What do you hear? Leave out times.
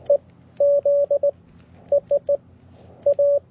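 Morse code (CW) from a portable QRP ham radio on the 20-meter band: one steady mid-pitched tone keyed on and off in dots and dashes, sent in groups with short pauses between them.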